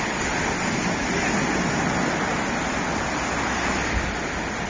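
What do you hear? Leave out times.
Sea waves washing on the shore.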